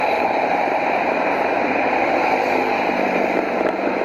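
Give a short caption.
Steady rushing of wind and tyre rolling noise on a camera mounted on a moving bicycle.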